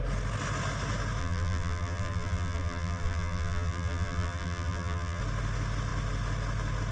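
Vehicle engine idling steadily just after starting up: an even low hum that holds without change.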